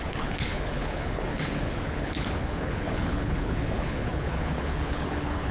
abandoned factory, Neukölln, Berlin - walk in empty factory
walk in abandoned CD factory, broken disks all over on the ground, hum of surrounding traffic in the large hall.
(SD702, Audio Technica BP4025)
13 July, 14:00